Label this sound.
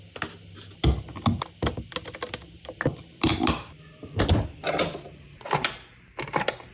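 kitchen fixtures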